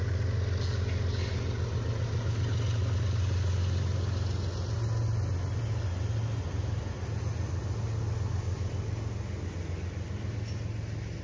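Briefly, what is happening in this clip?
Diesel freight train passing close by: the locomotive and rolling freight cars make a loud, steady low rumble.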